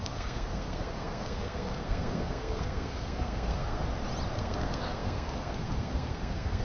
listening to the village Candal from a distance, mostly wind and insects but also some sounds from the village. world listening day, recorded together with Ginte Zulyte.